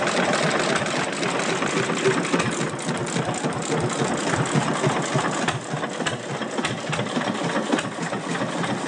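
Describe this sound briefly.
Massey-Harris kerosene stationary engine running with a steady, even beat of firing and mechanical clatter. It fires on every stroke rather than hit-and-miss.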